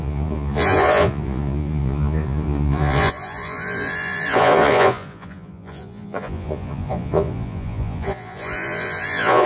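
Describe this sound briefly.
Power drill running in three short bursts.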